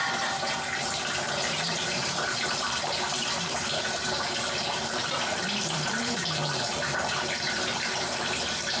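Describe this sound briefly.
Chicken adobo sizzling steadily in a nonstick wok over a gas flame.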